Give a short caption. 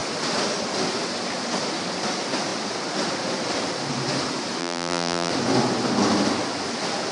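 Water running from many taps and splashing onto a heap of aluminium pots and pans: a steady, unbroken hissing splash.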